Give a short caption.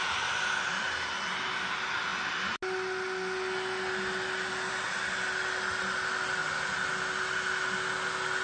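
Makita router spinning at speed as the spindle of a desktop CNC machine, cutting into wood: a steady whine with rushing air.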